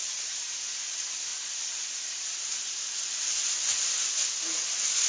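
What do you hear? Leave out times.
Steady sizzle of steaks frying in a pan.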